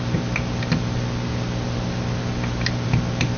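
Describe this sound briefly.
Dial of a Master Lock combination padlock being turned with tension on the shackle while feeling for the sticking points of the combination, giving scattered faint clicks at irregular intervals. A faint steady hum runs underneath.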